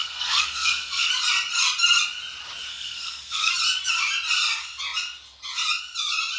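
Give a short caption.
Golden conure chattering, a rapid run of short squeaky calls in bouts with brief pauses.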